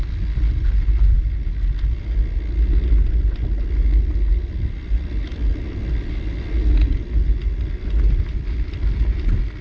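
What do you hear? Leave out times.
Riding noise from a bicycle in motion: a steady low rumble of wind on the microphone and rolling tyres.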